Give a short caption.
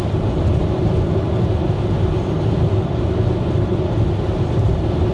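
Steady low road rumble of a car cruising at highway speed, heard inside the cabin.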